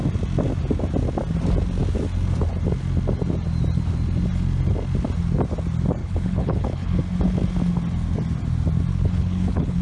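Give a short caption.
Small boat's outboard motor running steadily under way.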